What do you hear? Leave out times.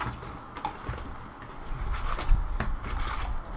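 Hands opening a cardboard trading-card hobby box: scattered taps, scrapes and light rustling of the cardboard lid and the packs inside.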